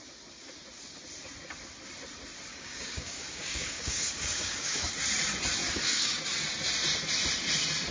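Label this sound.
steam train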